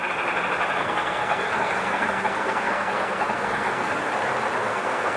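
Several O scale model trains running on the layout at once: a steady running noise of wheels on the rails and the locomotives' motors.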